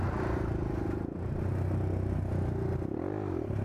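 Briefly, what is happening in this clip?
Motorcycle engine running under the rider while lane splitting between cars, over wind rush.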